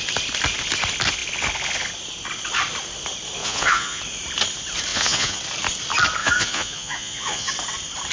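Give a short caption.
Agouti gnawing at the hard woody shell of a Brazil nut pod, its teeth making irregular scraping clicks. A steady chorus of forest insects runs underneath.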